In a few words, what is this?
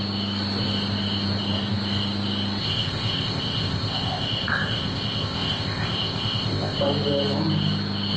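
cricket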